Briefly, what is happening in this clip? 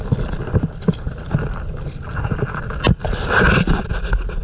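Stand-up paddleboard being paddled through choppy water: irregular paddle splashes and water slapping against the board.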